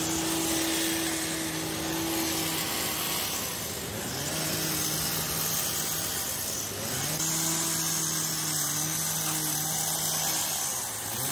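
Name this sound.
engine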